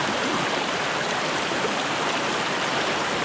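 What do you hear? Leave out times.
Shallow mountain creek rushing and burbling over rocks, a steady close-up water noise.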